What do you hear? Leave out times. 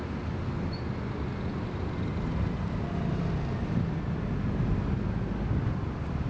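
City street traffic of motorcycles and buses heard from a moving vehicle: a steady rumble of engines and tyres.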